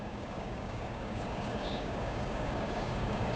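Steady room noise with no speech: a low rumble and hiss that grows slightly louder over a few seconds.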